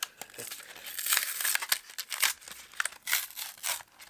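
Cardboard-and-plastic blister package torn open and crinkled by hand, the cardboard backing peeled away from the plastic shell, in irregular rustling bursts busiest in the middle.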